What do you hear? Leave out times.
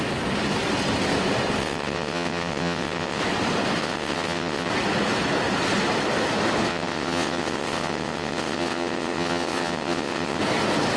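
Train running past on the rails.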